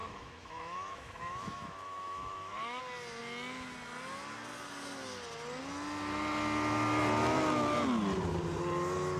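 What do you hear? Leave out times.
Snowmobile engines revving up and down as the sleds ride through powder snow.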